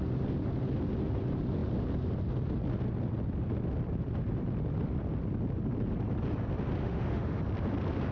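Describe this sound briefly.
Motorcycle riding at road speed: steady wind rush on the microphone over the engine's running.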